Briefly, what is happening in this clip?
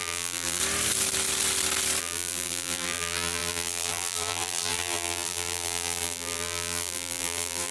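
Husqvarna 542RBS backpack brush cutter's two-stroke engine running at high revs while its 3.5 mm nylon line cuts thick grass.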